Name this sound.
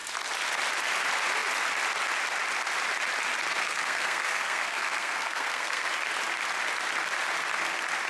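applause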